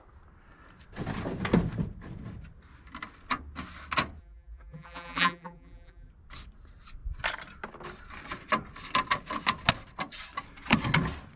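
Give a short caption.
Irregular knocks and metallic clanks of hand tools working on a scrap air conditioner unit as it is taken apart, a dozen or more strikes at uneven intervals, some loud and sharp.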